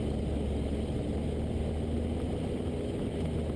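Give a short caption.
Light helicopter's rotor and engine noise heard from inside the cabin, a loud steady drone.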